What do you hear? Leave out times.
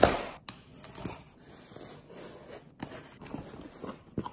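A small cardboard box and plastic packaging being opened and handled by hand: scattered clicks, rustling, crinkling and tearing.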